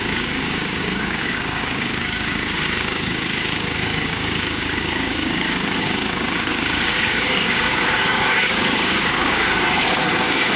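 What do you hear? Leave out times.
Eurocopter EC135 helicopter's turbine engines and rotors running loud and steady at close range as it lifts off and hovers.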